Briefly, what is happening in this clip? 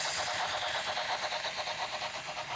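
H0 model train passing close by.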